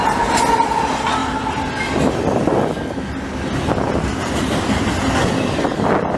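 Double-stack intermodal freight train passing close at speed: a steady high whine as the trailing diesel locomotive goes by fades out about one and a half seconds in, then the loaded stack cars roll past with a continuous rumble and repeated wheel clacks over the rail joints.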